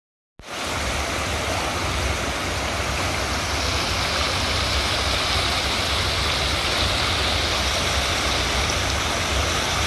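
Steady rush of flowing water from a stream spilling over a low weir, cutting in suddenly about half a second in.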